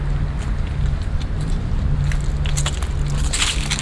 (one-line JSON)
{"title": "Cuenca, Cuenca, España - Soundwalking Cuenca: 2015-11-19 Soundwalk along the banks of the Júcar River, Cuenca, Spain", "date": "2015-11-19 13:20:00", "description": "A soundwalk along the banks of the Júcar River, Cuenca, Spain.\nLuhd binaural microphones -> Sony PCM-D100.", "latitude": "40.08", "longitude": "-2.14", "altitude": "915", "timezone": "Europe/Madrid"}